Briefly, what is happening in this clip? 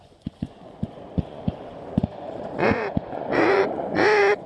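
Duck call blown in a blind.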